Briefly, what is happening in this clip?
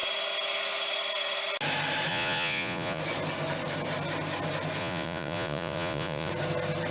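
Jet variable-speed bandsaw resawing a log of mulga, a very hard wood, with a shop vacuum running for dust extraction: a steady, loud sawing and motor noise.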